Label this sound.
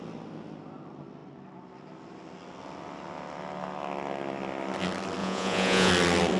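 scooter engine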